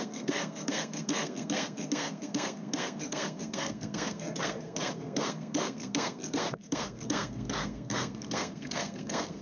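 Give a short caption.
Hand trigger spray bottle misting soil in a plastic tray.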